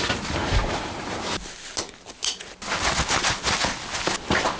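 Loose broken slate rubble clinking and knocking under footsteps and hands: a run of irregular sharp clicks, a few louder knocks among them, with a short rustle at the start.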